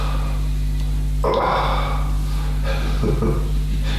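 A person's heavy breath out or sigh about one and a half seconds in, then a few fainter breaths, over a steady low hum. It is the patient's reaction to painful sustained pressure (muscle inhibition) on the back.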